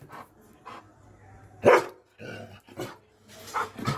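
Doberman barking: a series of short, separate barks, the loudest about two seconds in.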